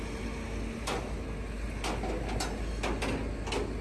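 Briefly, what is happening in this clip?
Tilt-tray tow truck loading a car onto its tray: about ten sharp metallic clanks and knocks, some in quick pairs, over a steady low rumble.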